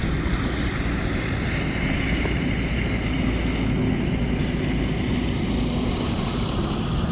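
Small single-engine light aircraft passing low overhead, its propeller engine running with a steady hum, mixed with wind noise on the microphone.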